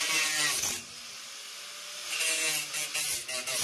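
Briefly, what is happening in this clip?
A 4.5-inch angle grinder with a thin aluminum oxide cut-off wheel starts up and cuts through the rusty sheet-steel floor pan of a VW Beetle. It is really loud.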